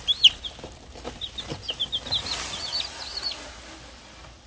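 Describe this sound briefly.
A brood of week-old chicks peeping: rapid, high-pitched cheeps from several birds at once, with rustling and knocks as one chick is picked up by hand.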